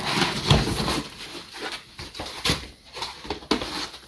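Handling noise from unpacking: foam packaging and the cardboard box rustling as a foam insert is lifted out, with a few light knocks scattered through.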